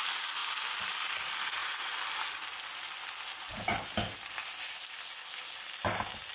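Potato omelette sizzling in oil in a granite-coated frying pan, just flipped so its raw side meets the hot pan; the steady sizzle slowly fades. A few soft knocks in the second half.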